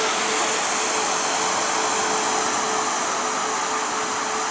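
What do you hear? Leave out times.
Siemens Desiro Class 450 electric multiple unit running slowly into the platform.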